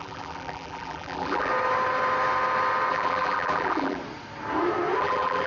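TOS SN-71B lathe headstock spinning up: its pitched gear noise rises quickly, holds steady for about two seconds, then falls away as the spindle slows. About half a second later it spins up again, holds briefly and runs down once more near the end.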